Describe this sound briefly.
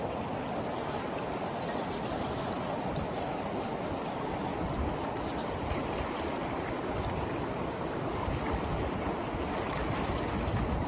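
Ganges river water rushing and lapping close to the microphone in a steady wash.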